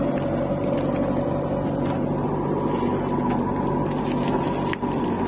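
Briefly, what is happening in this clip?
JCB 3DX backhoe loader's diesel engine running steadily under hydraulic load while the backhoe digs and swings a loaded bucket.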